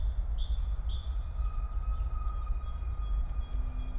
(remote microphone: AOM5024/ IQAudio/ RasPi Zero/ LTE modem)